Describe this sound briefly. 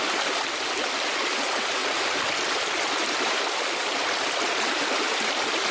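Steady rushing of flowing stream water, an even hiss with no separate splashes or other sounds standing out.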